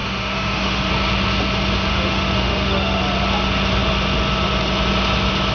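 Vehicle engines idling steadily, a constant low hum under a wide even wash of street noise, with faint voices among the crowd.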